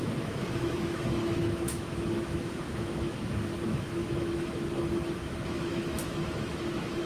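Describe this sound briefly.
Inside an Auckland AM-class electric multiple unit running along the track: a steady rumble of wheels on rail with a constant hum, and a few faint clicks.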